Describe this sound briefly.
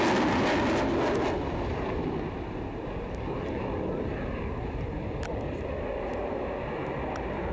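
Jet aircraft engine noise from a display flight.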